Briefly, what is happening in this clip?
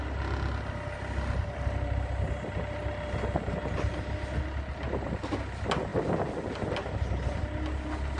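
Engine of an orange compact loader running steadily, with a constant low rumble and a few scattered knocks, as its loader hoists a downed cow's hindquarters with hip clamps.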